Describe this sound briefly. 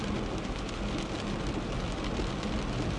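Heavy rain drumming on a moving car's roof and windscreen, heard from inside the car, with steady road and engine noise underneath.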